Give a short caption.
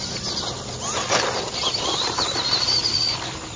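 Small electric RC truck, a Latrax Prerunner, driving on dirt and grass.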